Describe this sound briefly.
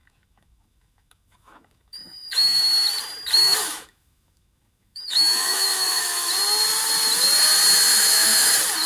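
Cordless drill driving a screw through a spacer into the plastic of a fender flare.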